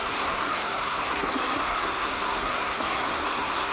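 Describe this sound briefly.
Water of a shallow rocky creek rushing steadily over stones.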